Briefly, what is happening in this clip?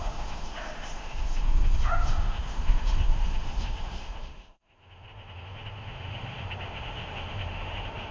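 Lagoon ambience: wind rumbling on the microphone with a few short animal calls.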